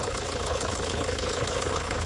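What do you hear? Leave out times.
Toyota Hilux D-4D diesel engine idling with a loud, steady, rapid knock: the sign of a stuck fuel injector.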